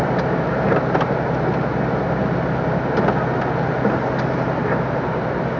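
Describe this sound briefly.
Cab interior of a moving MAN TGS 26.320 lorry. Its six-cylinder diesel runs steadily under constant road and tyre noise, with occasional faint clicks.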